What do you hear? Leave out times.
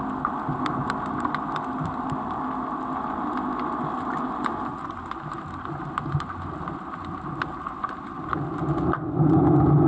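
Muffled rumbling water noise picked up by an action camera in an underwater housing, with scattered small clicks.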